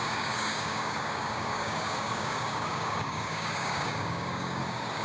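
Road traffic of cars, pickup trucks and school buses passing slowly: a steady mix of engine hum and tyre noise, the low engine hum swelling for a moment a little past the middle.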